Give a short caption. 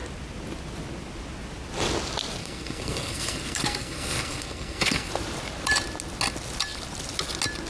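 Hand digging tool chopping and scraping into gritty soil and small stones.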